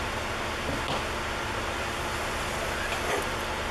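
Steady background hiss with three faint, brief clicks and rustles from a knife trimming excess clay off a slab and the cut strip being handled.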